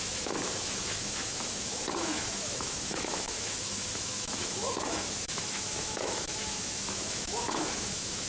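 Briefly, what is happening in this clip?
Tennis ball struck back and forth by rackets in a baseline rally on a clay court.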